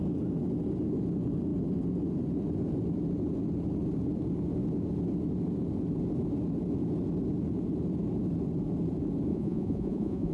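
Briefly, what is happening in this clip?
Jet airliner cabin noise in flight: steady engine and airflow noise heard inside the cabin by the window, deep and unchanging.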